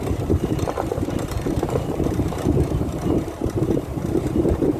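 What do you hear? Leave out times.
Rumble and wind noise from a bicycle rolling along a paved path, with a muffled voice now and then.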